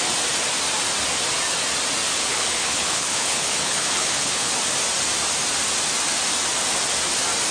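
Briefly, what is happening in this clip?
Steady rush of water falling and splashing into a pond, an even hiss with no breaks.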